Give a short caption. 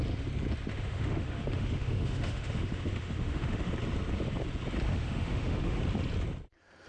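Adventure motorcycle running at low trail speed on a dirt track, with wind buffeting the camera microphone.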